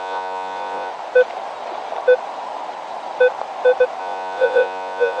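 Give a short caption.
Metal detector giving short low-pitched beeps as its search coil is swept over the ground.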